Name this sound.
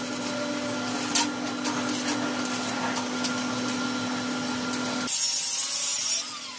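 power tool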